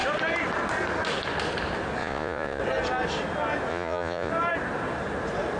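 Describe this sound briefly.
Ground-microphone ambience at a cricket stadium: distant voices of players and spectators calling and chattering over a steady background hum.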